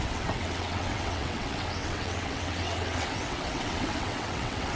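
Fast-flowing river rushing around concrete bridge piers: a steady wash of water with a low rumble underneath. A few faint high chirps come about halfway through.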